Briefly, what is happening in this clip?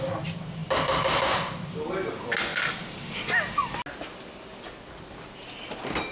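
Kitchen clatter.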